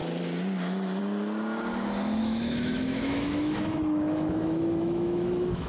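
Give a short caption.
1992 Nissan Skyline GTS-t's turbocharged straight-six driven hard.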